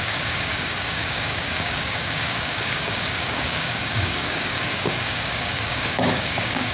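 Scissors cutting into the taped seam of a cardboard box: a sharp snip about six seconds in, with a couple of fainter clicks around it, over a steady faint hiss.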